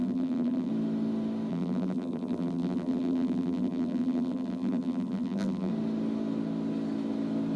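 Steady drone of a Boeing 747-200 heard inside the cabin while climbing after takeoff: engine and airflow noise with several steady low hum tones.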